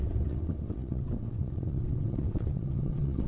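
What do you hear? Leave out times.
Alpine coaster sled running down its steel tube rails: a steady rumble of the wheels with rattles and clicks, mixed with wind on the microphone.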